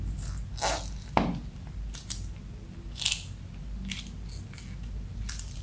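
Thin plastic piping bag crinkling in a handful of short crackles as it is squeezed and handled, the loudest about three seconds in.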